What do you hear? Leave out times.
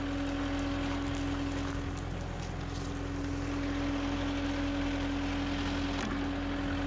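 A tractor's diesel engine idling steadily, with four sharp knocks spaced through it.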